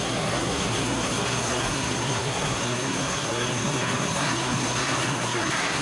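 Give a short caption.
Automatic bottle-filling line running, a steady mechanical hum with occasional sharp clinks at irregular intervals.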